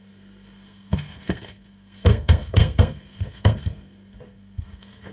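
A quick run of sharp slaps and knocks, about half a dozen close together between one and a half and three and a half seconds in, after a couple of lighter taps, from hands working dough on a stone counter. A low steady hum runs underneath.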